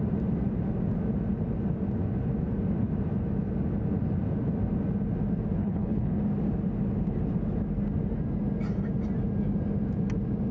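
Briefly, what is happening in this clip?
Steady cabin drone of a Boeing 747 in flight on final approach: engine hum and rushing airflow, with a constant low hum.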